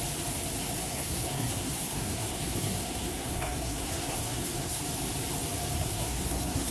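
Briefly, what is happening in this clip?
Thinly sliced marinated ribeye sizzling steadily on a hot flat-top griddle, over a steady low hum.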